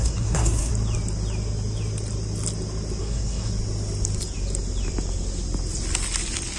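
Steady high insect chirring, with two short runs of quick falling bird chirps, about three a second, and a few faint soft clicks.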